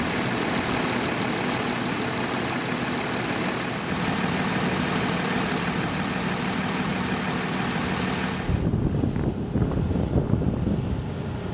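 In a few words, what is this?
truck engine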